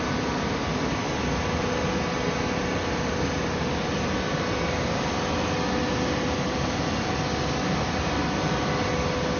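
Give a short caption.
TCM horizontal hydraulic baler running while baling animal fiber: a steady machine hum with a constant whine.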